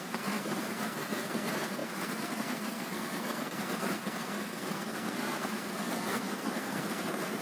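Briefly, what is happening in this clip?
Ravon Nexia R3's 1.5-litre four-cylinder petrol engine under hard acceleration, heard from inside the cabin.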